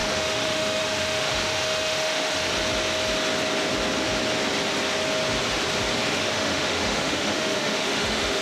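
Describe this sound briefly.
A machine running steadily: a constant two-note whine over an even rushing noise.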